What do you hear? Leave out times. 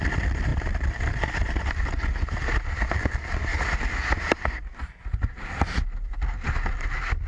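Sled sliding fast down a snowy hill, a loud steady hiss and scrape of the sled over the snow, with wind rumbling on the action camera's microphone.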